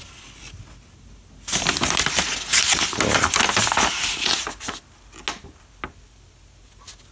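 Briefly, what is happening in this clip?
A folded paper instruction leaflet being opened out by hand.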